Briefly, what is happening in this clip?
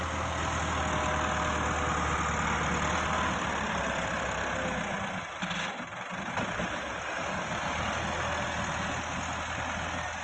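Farm tractor's diesel engine working under load as it pushes soil with a front-mounted blade, growing louder as it draws close.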